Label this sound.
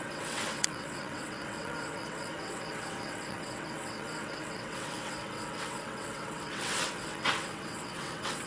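hum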